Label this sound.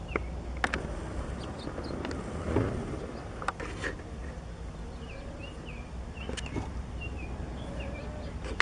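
birds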